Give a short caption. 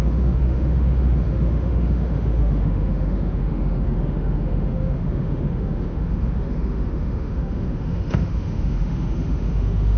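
Steady low rumble of road and engine noise heard from inside a car's cabin while driving along a highway.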